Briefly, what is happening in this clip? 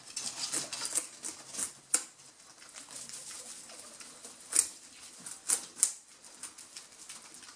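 Guinea pigs gnawing and chewing on a whole pumpkin.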